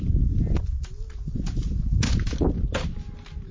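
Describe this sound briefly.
A run of sharp snaps or cracks, about five.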